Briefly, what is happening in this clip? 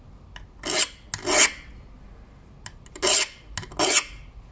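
A small steel screw part rubbed by hand along a flat metal file: eight short rasping strokes in four pairs.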